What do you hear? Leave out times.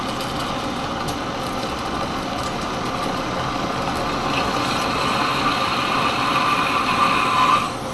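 Monarch lathe running with a tool cutting a steel GM wheel hub: a steady machine drone with a cutting whine that grows louder.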